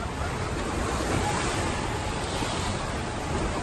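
Steady rushing noise with a low rumble while riding an open monorail car: wind across the microphone over the train's running noise.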